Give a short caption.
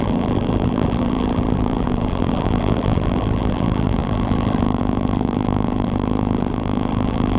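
Honda FMX650's single-cylinder engine running steadily under way, heard with wind and road noise on a helmet-mounted camera.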